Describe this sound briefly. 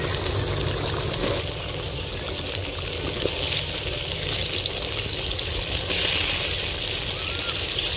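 Watery masala gravy simmering in a kadhai as chicken kofta balls go in, a steady bubbling hiss with a low hum under it.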